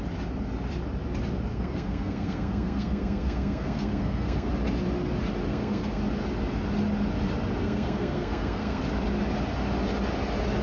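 Steady low drone of a container ship's machinery, with a hum running through it, growing louder near the end. Faint regular ticks, about two a second, are footsteps on the steel deck.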